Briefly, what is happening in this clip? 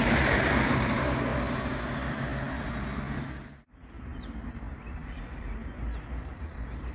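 Open-air station ambience: low traffic and wind rumble with birds chirping.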